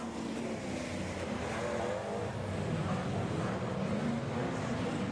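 Several super saloon speedway race cars running on a dirt oval, their engines loud and continuous, with the pitch rising and falling as they accelerate and lift around the track.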